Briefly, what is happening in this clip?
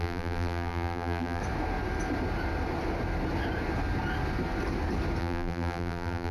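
Steady running noise of a JR Sanyo Line train, heard from inside the carriage while under way: an even rumble of wheels on rail with a constant hum.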